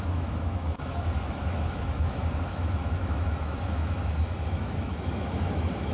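Steady low rumble of road and engine noise heard from inside a moving vehicle at highway speed, with a brief dropout about half a second in.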